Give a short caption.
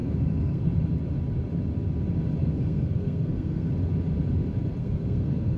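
Steady cabin noise inside a CRJ200 regional jet on its landing approach: a low roar of engines and airflow, with a few faint steady whining tones above it.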